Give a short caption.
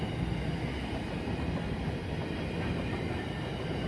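Long freight train of empty flat wagons rolling past: a steady rumble of wheels with clickety-clack over the rail joints and a faint high squealing.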